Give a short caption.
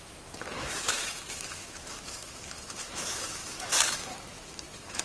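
Rustling and scraping of dry leaves and debris as rubble is picked through by hand on the ground, with a few sharp knocks.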